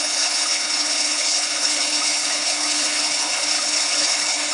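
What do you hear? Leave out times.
Tiptopcnc 1325 CNC router's spindle running steadily while its bit carves a relief pattern into MDF board. It makes a continuous, even whine over a hiss of cutting.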